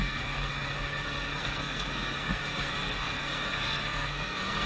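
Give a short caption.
Side-by-side UTV engine running steadily while driving on dirt trails.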